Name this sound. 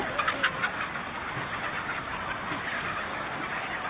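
chicken flock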